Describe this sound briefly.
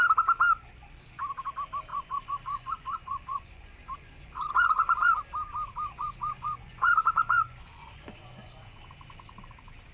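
Local zebra dove (perkutut) cooing: repeated phrases of rapid, staccato coo notes, over and over. Short loud phrases alternate with longer, softer runs of evenly spaced notes.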